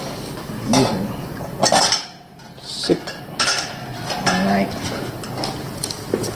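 Sabian cymbals and their stand hardware being handled and fitted onto a drum kit's cymbal stands: scattered metallic clinks and knocks at irregular intervals.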